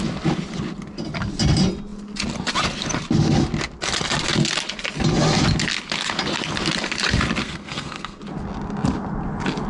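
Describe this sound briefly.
Irregular crinkling and rustling of something crinkly being handled, with many small sharp clicks.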